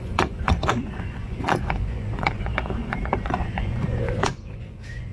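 Hard plastic clicks and knocks as a fog light rocker switch is handled and pressed back into the Suzuki S-Presso's dashboard switch panel. The clicks are irregular, and one loud snap comes about four and a half seconds in as the switch seats.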